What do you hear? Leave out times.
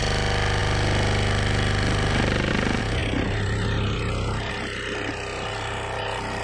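Scroll saw running, its reciprocating blade cutting through birch plywood, a steady mechanical chatter over a low hum.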